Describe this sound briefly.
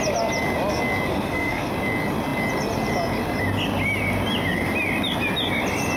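Birds singing in short calls and trills over a faint, steady rumble from a distant steam locomotive working towards the listener.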